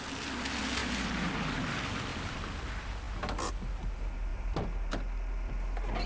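A Mercedes-Benz sedan slowing to a stop, its road and engine noise dropping away, then the engine idling low. A few sharp clicks follow, and a car door opens near the end.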